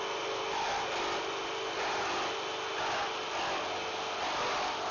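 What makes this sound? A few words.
reciprocating saw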